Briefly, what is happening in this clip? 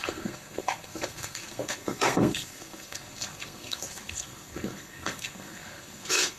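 Eating sounds of rice and egg curry eaten by hand: chewing, with many small scattered clicks of fingers and food against steel plates.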